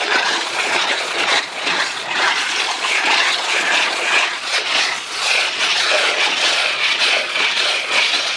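Plastic float scraping and smoothing wet render along the bottom of a wall: a continuous rasping swish that swells and dips with each stroke.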